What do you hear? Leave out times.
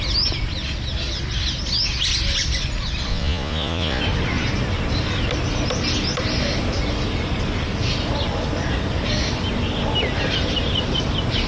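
Small birds chirping repeatedly over a low outdoor rumble.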